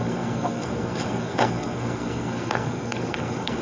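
One sharp snap about one and a half seconds in, followed by four or five fainter clicks, over a steady low outdoor hum.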